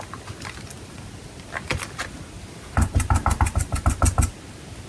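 A homemade arrow stamp dabbed repeatedly into black paint on the work surface, making a quick run of soft taps, about six or seven a second for a second and a half. A few faint clicks come before it.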